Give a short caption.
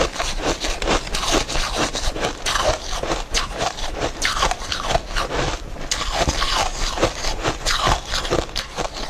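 Powdery white ice being bitten and chewed close to the microphone: loud, dense crunching and crackling that keeps going with no pauses.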